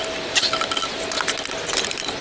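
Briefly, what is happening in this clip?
Large adjustable steel wrenches clinking and scraping on brass fittings as an old pressure vacuum breaker backflow is unscrewed from its copper pipe: a run of sharp metallic clinks and clicks.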